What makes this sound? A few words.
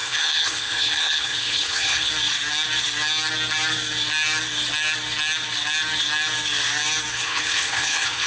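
electric shaver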